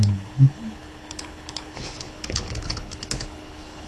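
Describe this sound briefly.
Computer keyboard typing and mouse clicks in scattered short runs of quick clicks.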